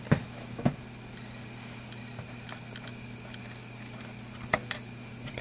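Handling noise from fingers on a circuit board: a few short, sharp clicks and taps, two in the first second and two close together near the end, over a steady low hum.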